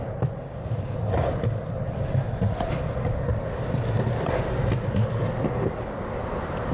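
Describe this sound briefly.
Sector 9 skateboard's wheels rolling steadily on a concrete sidewalk, with sharp clacks as they cross the joints between the slabs.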